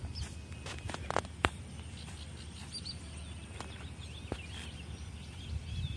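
Birds chirping steadily over a low outdoor rumble, with a few sharp snaps about one and a half seconds in.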